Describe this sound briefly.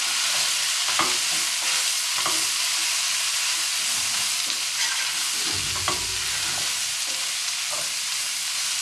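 Spinach and vegetables sizzling steadily in a frying pan, with a wooden spatula scraping and knocking against the pan as they are stirred.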